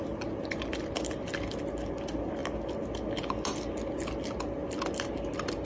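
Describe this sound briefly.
Shiba Inu crunching and chewing Milk-Bone dog biscuits: irregular crisp cracks and bites.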